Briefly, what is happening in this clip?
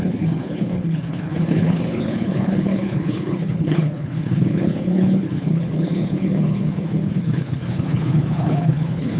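Many small motorcycles and scooters riding past in a continuous stream, their engines blending into one steady, loud drone.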